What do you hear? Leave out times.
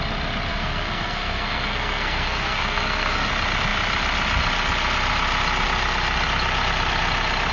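2016 Isuzu NRR's four-cylinder turbo diesel engine idling steadily, heard close up at the open engine bay.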